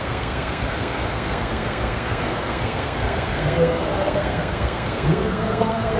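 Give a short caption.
Steady loud rush of water from a FlowRider double-jet sheet-wave machine, a thin sheet of water pumped at speed up the ride surface.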